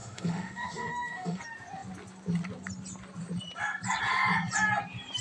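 A rooster crowing; the loudest crow comes about three and a half seconds in and lasts a little over a second.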